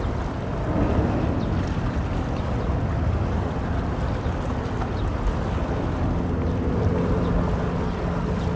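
Steady wind and water noise with the low drone of a passing bulk carrier's engine, a few steady hum tones coming up more strongly in the second half.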